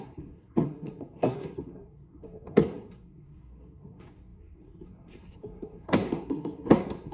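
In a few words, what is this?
scraping tool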